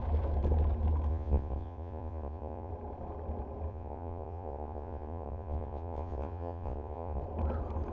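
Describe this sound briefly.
Bicycle ride on a trail.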